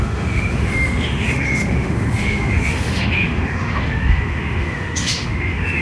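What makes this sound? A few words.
bird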